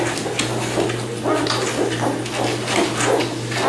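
Nine-day-old Labrador retriever puppies squeaking and grunting in short, irregular bursts as they nurse, with a steady low hum underneath.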